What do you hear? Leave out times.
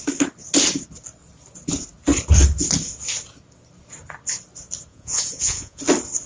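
Irregular soft shuffles, brushes and a few light thuds of a child in socks moving about on a hardwood floor.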